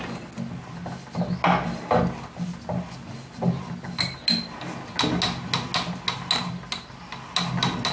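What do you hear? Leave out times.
Homemade lathe running while drilling into a metal rod.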